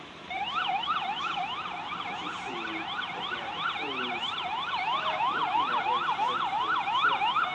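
Emergency vehicle siren in a rapid up-and-down yelp, about three sweeps a second. It starts about half a second in, grows a little louder and cuts off just before the end.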